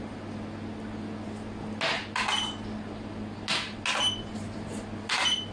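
Xiangqi pieces clacked onto a wooden board in three quick clusters of sharp clicks, each cluster about a second and a half after the last, the first starting about two seconds in. A low steady hum lies underneath.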